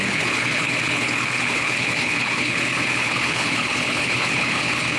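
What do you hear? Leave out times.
Engine of a road-rail tractor running steadily as it travels along railway track, heard from on board as a loud, unchanging drone.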